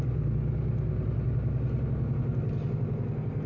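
Steady low drone of a Solaris Urbino 12 city bus driving along, engine and running noise heard from inside the passenger cabin.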